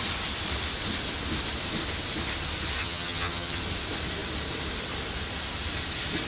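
Freight train of covered grain hopper cars rolling steadily past, a continuous rumble of wheels on rail, with a steady high-pitched tone running over it.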